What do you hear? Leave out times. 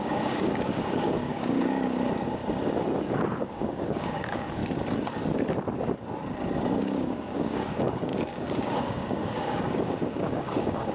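Dirt bike engine running with the throttle rising and easing off as it rides singletrack.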